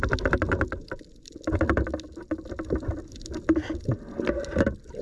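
Muffled underwater sloshing and bubbling with crackling clicks, heard through a camera's waterproof housing as a spearfisher moves through the water; it comes in irregular surges rather than as a steady sound.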